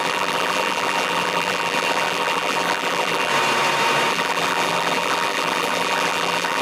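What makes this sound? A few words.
lathe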